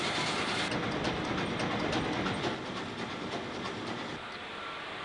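Huge straight-eight, two-stroke, supercharged diesel engine running: a loud, dense, rhythmic mechanical clatter that eases slightly about three seconds in.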